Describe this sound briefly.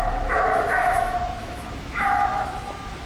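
A dog barking: several short barks in runs of a few at a time, with pauses between the runs.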